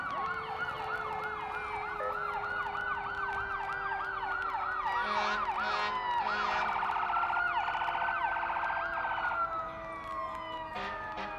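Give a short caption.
Several fire truck and police car sirens sound at once, out of step: slow wails rising and falling, fast yelping warbles, and a low siren tone sinking slowly throughout.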